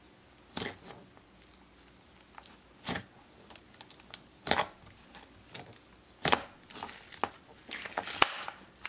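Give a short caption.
Slime being squeezed and pressed by hand, giving irregular crackling pops and squelches.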